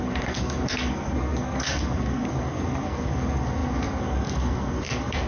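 Jolochip's foil chip packet being handled and torn open by hand: scattered sharp crinkles and crackles, loudest about two seconds in, with a quick cluster near the end.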